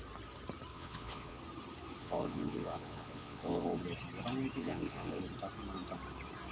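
Insects shrilling in one continuous, high-pitched drone that holds steady throughout.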